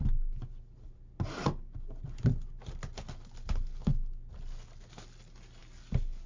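Plastic shrink-wrap on a sealed trading-card box crinkling and tearing as it is handled and opened, with a sharp rip about one and a half seconds in. Several light knocks of the cardboard box against hands and table.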